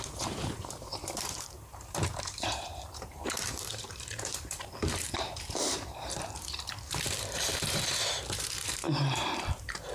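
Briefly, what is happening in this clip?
Close-miked mukbang eating sounds: two people biting into crunchy fried chicken and chewing it with spicy instant noodles. The sound comes in irregular crunches and wet chewing bursts.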